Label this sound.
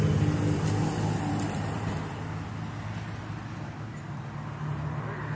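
vehicle engine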